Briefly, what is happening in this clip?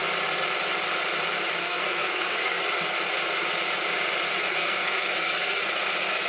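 Shake table running steadily and shaking a plastic model pagoda, a continuous even mechanical noise with the model's loose sliding joints rattling.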